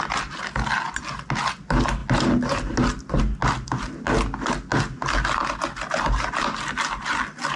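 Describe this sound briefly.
Slime being squished and kneaded by hand: a dense, irregular run of wet clicks and pops.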